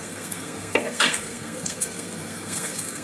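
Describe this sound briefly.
Slit green chillies sizzling as they fry in butter and ginger-garlic paste in a non-stick pan, stirred with a metal spatula. The spatula now and then clicks and scrapes against the pan, a few times.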